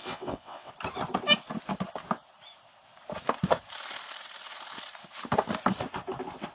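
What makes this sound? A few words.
spray paint can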